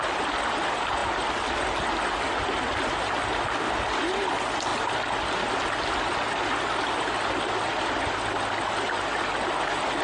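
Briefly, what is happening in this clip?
Steady rush of flowing river water, with a few brief splashes as hands work in the water.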